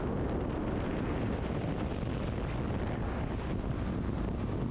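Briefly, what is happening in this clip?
Loud, steady rush of wind buffeting the microphone.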